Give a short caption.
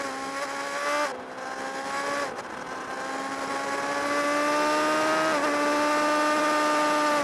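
Motorcycle engine revving hard through the gears, with sharp drops in pitch at each upshift. It eases back to a lower, steadier note through a long corner.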